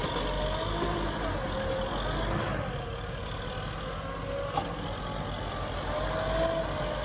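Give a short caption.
Kubota M6040SU tractor's diesel engine running under load while its front dozer blade pushes soil.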